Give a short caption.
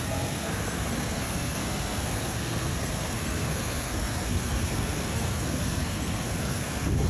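Ouzoud Falls' tall waterfall plunging into its pool: a steady, loud rushing of falling water.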